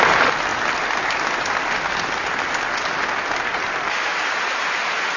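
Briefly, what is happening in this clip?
Large concert-hall audience applauding, a dense steady patter of many hands. It is louder for the first moment.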